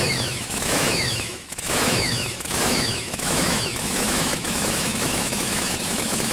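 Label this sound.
dragster engine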